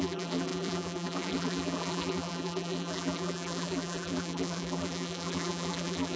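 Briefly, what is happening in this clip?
Heavy diesel engine of a large crawler bulldozer running steadily under load.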